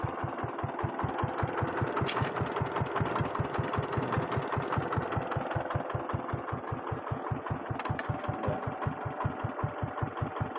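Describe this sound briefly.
Small single-cylinder 6 HP diesel engine idling steadily.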